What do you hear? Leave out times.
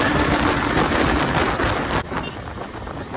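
KTM 250 Duke single-cylinder engine being ridden hard, its revs climbing and dropping back again and again through gear changes and throttle, over a constant rush of wind noise.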